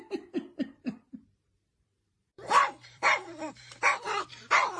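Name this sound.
dog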